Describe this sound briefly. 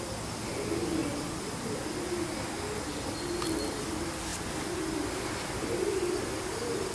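Pigeons cooing: a continuous run of low, warbling coos, one after another.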